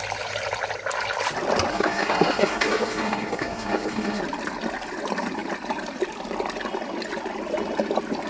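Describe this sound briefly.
Water swirling in a large whirlpool vortex and draining down a hole.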